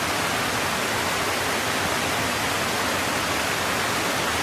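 Swollen river in flood, fast-flowing floodwater rushing: a steady, even noise.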